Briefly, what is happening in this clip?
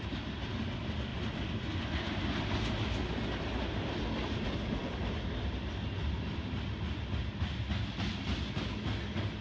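Freight cars rolling past close by: a steady rumble of steel wheels on rail with repeated clicks as the wheels cross rail joints.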